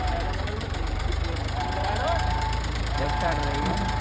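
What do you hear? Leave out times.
Farmtrac Champion tractor's diesel engine running steadily at a low rumble while it pulls an empty trolley through loose sand.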